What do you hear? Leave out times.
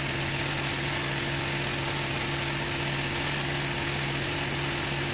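Engine-driven pressure washer running steadily while a rotary surface cleaner is worked over block paving.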